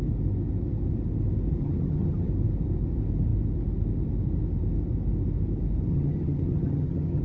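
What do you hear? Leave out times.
Steady low rumble inside an airliner's cabin in flight: engine and airflow noise, even throughout.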